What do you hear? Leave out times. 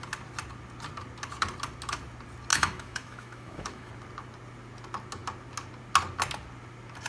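Irregular small clicks and ticks of a hand screwdriver turning metal screws, fastening a blade bracket to a ceiling fan's motor hub, with a low steady hum underneath.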